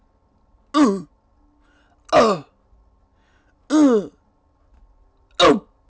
Speech > Solo speech
VOXEfrt-Blue Snowball Microphone, CU Grunts, Efforts Nicholas Judy TDC
Grunts and efforts.